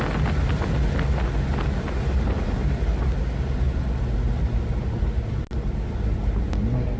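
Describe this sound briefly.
A 780-whp tuned BMW M4's twin-turbo inline-six is run at full throttle from a roll up to about 150 mph. Its note climbs through several quick upshifts, each a sharp drop in pitch, heard from inside the cabin.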